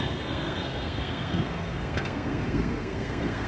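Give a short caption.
Steady city street traffic noise.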